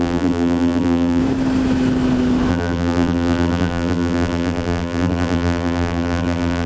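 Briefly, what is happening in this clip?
2006 Kawasaki ZX-10R inline-four running at speed through a Two Brothers M-2 VALE exhaust with the catalytic converter deleted.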